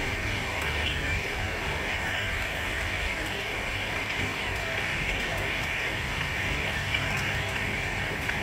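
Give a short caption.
Steady rain falling, an even hiss with scattered faint ticks of individual drops.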